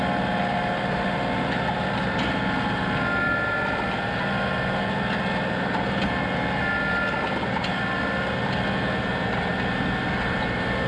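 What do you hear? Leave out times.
John Deere 2038R compact tractor's three-cylinder diesel engine running steadily under load as it pulls a soil pulverizer through stiff, dry ground, with a thin high whine that wavers slightly over the engine note.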